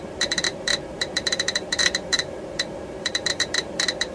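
GQ GMC-320 Plus Geiger counter clicking at a random, uneven rate, several short beep-clicks a second. Each click is a count of gamma radiation from the depleted uranium on the plate, passing through a 2 mm PETG magnetite shield, at about 725 counts per minute.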